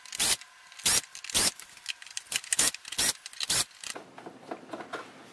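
Milwaukee M12 cordless drill/driver backing Phillips screws out of a plastic housing in short bursts, about nine in four seconds, then quieter handling sounds.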